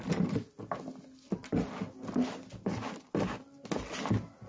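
Gloved hand stirring damp potting soil in a tub: a run of about eight uneven scrapes and soft thuds as the soil is turned over.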